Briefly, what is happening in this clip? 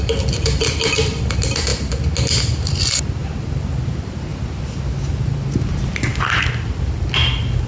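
Hands squeezing blue glitter slime out of a plastic cup and kneading it: scattered sticky clicks, pops and crackles.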